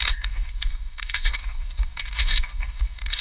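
Pump-action shotgun being handled and reloaded: an irregular run of sharp metallic clicks and clacks as shells and the action are worked, with one stronger clack about a third of half a second in and a heavier thump near the end.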